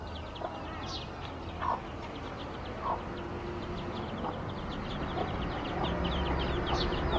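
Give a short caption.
A chicken clucking faintly, with runs of light taps as it pecks at its reflection on a parked car, over a rapid high chattering that comes and goes.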